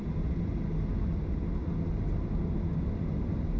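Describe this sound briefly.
Jet airliner cabin noise while taxiing: a steady low rumble from the engines at low power, with a constant hum running through it.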